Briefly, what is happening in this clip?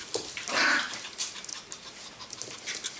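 Yorkshire terrier puppies playing rough on a hardwood floor: quick scuffling and clicking, with panting, and two short barks.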